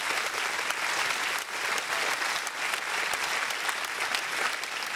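Crowd of about a thousand people applauding, a steady dense clatter of clapping hands.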